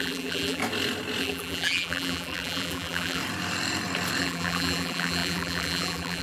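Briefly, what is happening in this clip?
Workshop machinery running steadily with an even rhythmic pulse.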